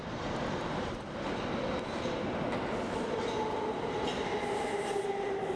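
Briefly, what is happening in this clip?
Bombardier R179 subway train pulling into a station and braking to a stop, over the rumble of wheels on rail.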